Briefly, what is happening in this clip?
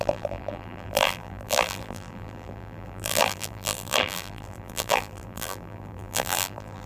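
Chef's knife dicing a shallot on a wooden cutting board.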